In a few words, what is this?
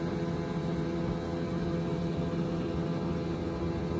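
boat motor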